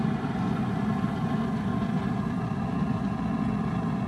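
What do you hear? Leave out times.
A motor vehicle engine idling steadily.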